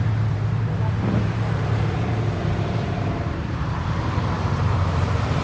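Cars passing on the road. A deep, steady exhaust rumble from the green Dodge Challenger going by is loudest at the start and fades, and another engine rumble rises again about four to five seconds in over road noise.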